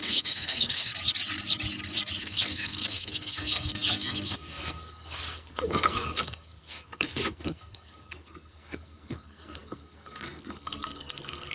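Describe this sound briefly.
A rod scraping and grinding inside a small clay pot, breaking up the thin 3–4 mm crust of burnt sulfur over the mercury.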